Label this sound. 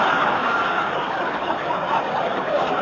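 crowd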